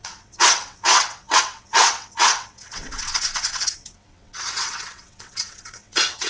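Crisp fried cashew-shaped maida snacks rattling in a stainless steel bowl as it is tossed: five sharp rattles about half a second apart, then longer spells of dry clattering and swishing as they are tossed again and poured onto a steel plate near the end. The hard, dry rattle is the sign of how crisp the snacks are fried.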